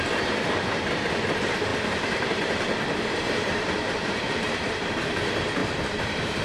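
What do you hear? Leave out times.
Norfolk Southern coal train of Top Gon coal hoppers rolling steadily past, the steel wheels running on the rails in a continuous, even noise.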